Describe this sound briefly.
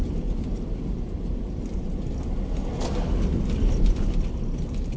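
Interior noise of a Daihatsu Terios driving slowly on a village road: a steady low engine and road rumble with a few sharp knocks.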